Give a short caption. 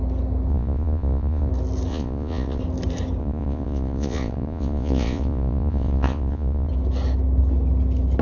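Kitchen knife cutting through spring onion stalks on a wooden cutting board.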